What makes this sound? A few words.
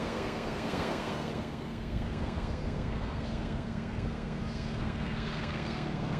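surf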